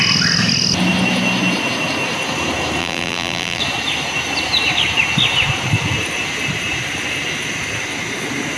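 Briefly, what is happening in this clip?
Forest ambience.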